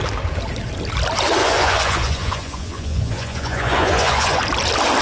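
Water sloshing and splashing in two surges, about a second in and again near the end, over a steady low rumble.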